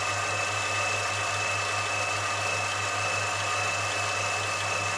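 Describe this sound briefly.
7x14 mini lathe running while turning an aluminium bar with a carbide-insert tool: a steady motor whine over a low hum.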